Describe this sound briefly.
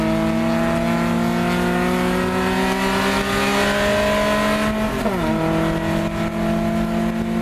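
Race car engine heard from inside the stripped, roll-caged cabin under hard running. Its note climbs slowly and falls back several times as the car accelerates, shifts and lifts.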